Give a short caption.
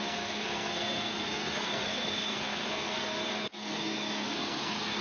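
Pressure washer running steadily, its pump humming under the hiss of the water jet blasting moss and grime off a pebble-stone floor.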